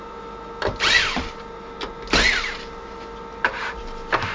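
Small electric screwdriver driving screws in short bursts, its motor whine rising and falling in pitch twice, followed by two light clicks near the end, over a faint steady electrical hum.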